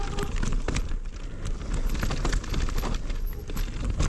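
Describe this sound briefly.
Electric mountain bike rolling fast over a dirt singletrack, with tyres on soil and a steady clatter of small knocks and rattles from the bike over roots and bumps. A deep wind rumble on the camera microphone runs underneath.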